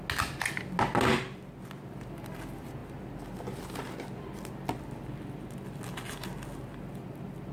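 Handheld desk stapler clacking about five times in quick succession as it is pressed through a strip of stiff, glossy fabric, the last clack the loudest. After it, faint rustling of the fabric being handled.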